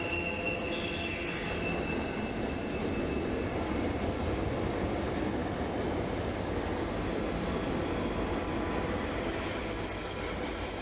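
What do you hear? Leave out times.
Freight train box and louvre wagons rolling slowly round a tight S-bend, a steady rumble of wheels on rail.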